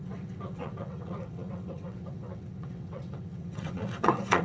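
A steady low hum with faint scratching from a marker writing on a wooden birdhouse roof panel, then two sharp knocks about four seconds in as the wooden panel is handled.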